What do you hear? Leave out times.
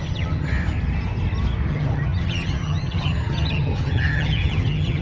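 Outdoor ambience: birds chirping and calling at scattered moments over a steady low background rumble.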